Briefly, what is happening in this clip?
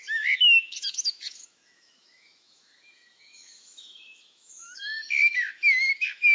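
A songbird singing: four loud, rapid warbling phrases with softer twittering between them.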